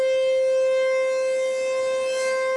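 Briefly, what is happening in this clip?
American Signal T-128 rotating electromechanical siren sounding a steady alert tone.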